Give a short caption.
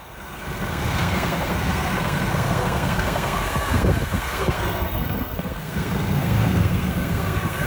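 Long intermodal container freight train passing.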